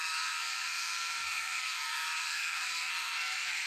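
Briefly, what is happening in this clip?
Battery-powered electric hair clipper buzzing steadily as it cuts a man's hair, its pitch sagging briefly several times as the blades bog down in the hair.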